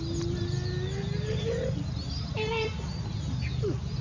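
Many small birds chirping and twittering over a steady low hum. A drawn-out call rises slowly in pitch over the first two seconds, and a short harsh call comes a little past halfway.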